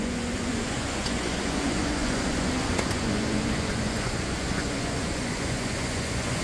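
Steady rushing of water flowing fast along a narrow stone-lined irrigation channel (a Valais Suone), a continuous even hiss with a low rumble underneath.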